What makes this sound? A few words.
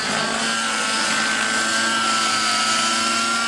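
RC helicopter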